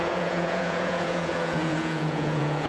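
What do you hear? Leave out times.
Engines of several mini pickup race trucks running hard together at race speed in a pack, a steady loud mix of engine notes.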